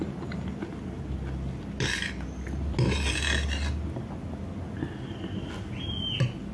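Metal spoon scraping against a plate, twice around two and three seconds in, the second scrape lasting about a second, then a fainter scrape with a light ring near the end.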